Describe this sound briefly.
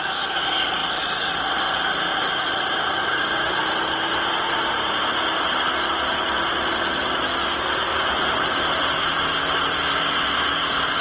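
Onboard sound of a go-kart at racing speed: the engine's pitch rising and falling slowly through the corners under a steady rush of noise.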